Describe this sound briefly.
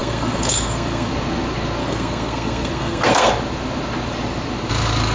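Handling noises of body panels being fitted to a car.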